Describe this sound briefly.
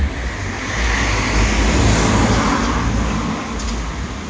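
A road vehicle passing by.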